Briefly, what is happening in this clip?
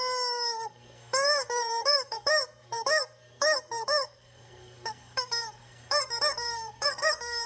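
Yellow rubber chicken squeeze toy squawking again and again as it is squeezed, each squawk rising and falling in pitch.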